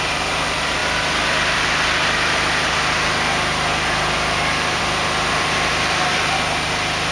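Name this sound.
transporter engine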